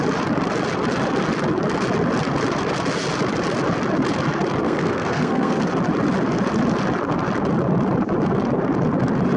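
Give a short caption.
Steady wind noise, a constant rushing hiss on the microphone.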